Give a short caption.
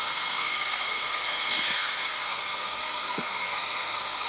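Dental suction hissing steadily with a faint steady tone.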